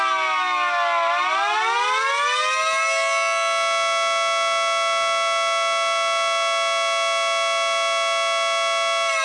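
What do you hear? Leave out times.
Miniature electric model of a 3T22B outdoor warning siren sounding a two-note chord.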